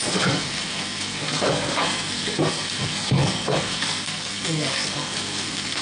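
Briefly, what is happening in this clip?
Meat frying in a pan, a steady sizzle throughout.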